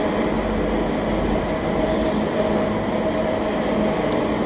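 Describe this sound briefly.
Isuzu 3AD1 three-cylinder diesel engine running steadily.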